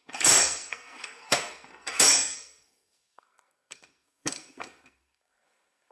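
Heavy slide hammer being worked against a diesel injector held in a bench vise: four loud metallic blows about a second apart, each ringing on. The injector is ripped out of the vise's grip, and a few lighter clanks follow as the freed hammer and injector land on the bench.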